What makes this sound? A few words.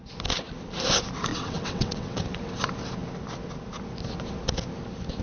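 camera handling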